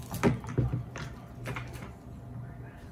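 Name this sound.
plastic wrapping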